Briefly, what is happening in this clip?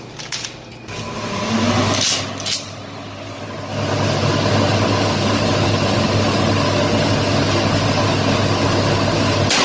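Pump-action shotgun firing Shooter-brand shotgun shells in an indoor range: five loud shots with echoing tails.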